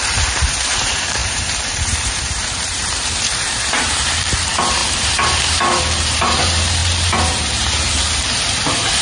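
Garlic parmesan butter sizzling as it melts over chicken wings on a hot Blackstone steel griddle. In the second half, several short scrapes and taps of a metal spatula on the cooktop as the wings are turned in the butter.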